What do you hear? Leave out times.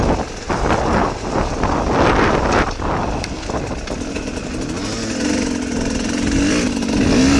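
Dirt bike engine running hard while riding a rough track, the note rising and falling with the throttle, under heavy wind noise.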